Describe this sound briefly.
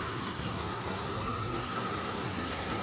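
Disk mill grinder with its dust blower running steadily under load: a loud, even mechanical roar with a steady hum.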